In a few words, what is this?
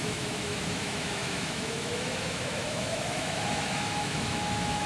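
storm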